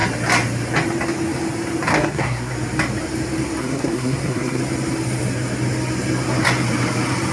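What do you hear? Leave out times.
Komatsu PC70 excavator's diesel engine running steadily under digging load, with hydraulic hiss and a few sharp knocks from the bucket and arm at work.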